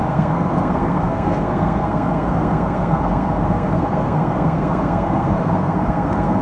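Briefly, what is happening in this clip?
Steady inside-the-cabin drone of a Boeing 777-300 climbing under power from its Rolls-Royce Trent 800 engines. It is a low rumble with a thin, even whine held over it.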